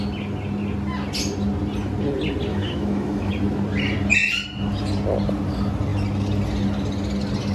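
Caged parakeets chirping and calling over a steady low hum, with one louder, sharp squawk-like sound about four seconds in.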